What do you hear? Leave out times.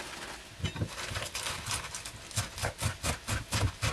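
Kitchen knife chopping Castelfranco radicchio leaves on a wooden cutting board.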